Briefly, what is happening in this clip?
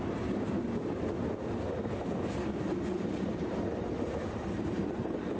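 Freight cars, hoppers and gondolas, rolling past close by on a curve, their wheels rumbling and clicking over the rail joints.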